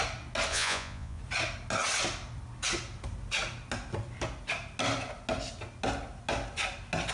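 A brush scrubbing thick gesso onto an MDF panel in short back-and-forth strokes, about two rasping strokes a second.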